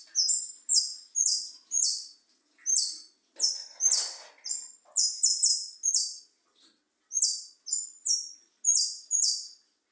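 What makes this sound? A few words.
finch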